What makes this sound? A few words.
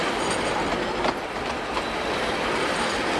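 diesel train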